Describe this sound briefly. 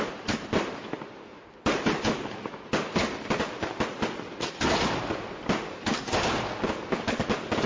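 Professional fireworks display heard close to the launch area.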